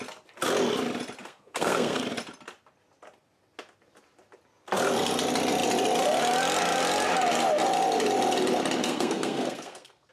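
Echo two-stroke leaf blower engine being pull-started: it fires in three short bursts, then runs for about five seconds with a wavering pitch and dies, and catches briefly once more near the end. It is not yet running steadily after a gummed-up carburetor was cleaned.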